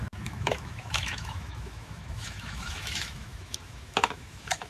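Water dripping and plinking in about eight separate drops and small splashes as a hand dips into a bucket of water, the loudest about four seconds in, over a low steady hum.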